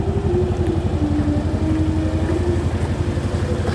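Mercedes-AMG C63's 4.0-litre twin-turbo V8 idling steadily, a low, evenly pulsing exhaust note.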